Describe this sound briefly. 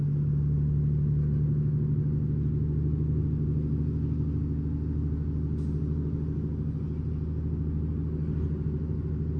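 Cummins ISX 525 hp diesel engine of an International ProStar dump truck, heard from inside the cab, pulling steadily under a full load of gravel.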